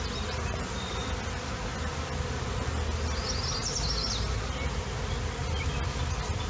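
Honeybees buzzing faintly as they feed on a tray of leftover honeycomb. Near the end a louder rustling noise comes in.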